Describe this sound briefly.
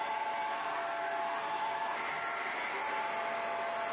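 Bissell Pet Pro upright carpet washer running steadily with a constant motor whine.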